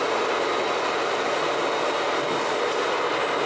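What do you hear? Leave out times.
Hydraulic RC model excavator running steadily as it digs.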